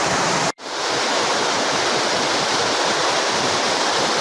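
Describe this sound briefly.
Waterfall: water cascading over a stepped dam wall and rocks into a pool, a steady rushing noise.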